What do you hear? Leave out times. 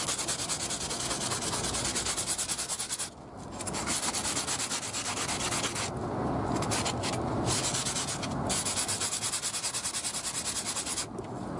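Sanding block rubbed rapidly back and forth along the edge of a folding knife's handle scale: a fast, steady scrubbing with a few short pauses. It is rounding off the sharp edges of the milled grooves in the scale.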